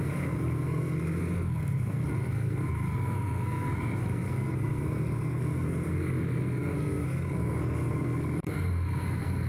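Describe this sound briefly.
Motorcycle engine running while riding, its pitch rising and falling with the throttle and gear changes.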